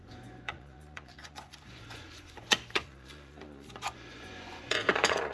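Metallic clicks and clinks from hands working parts on a manual transmission's aluminium shift cover and shifter, with one sharp click about two and a half seconds in and a quick cluster of clicks and a short rattle near the end.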